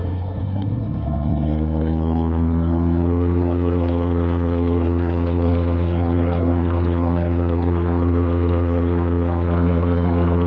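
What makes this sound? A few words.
aircraft engine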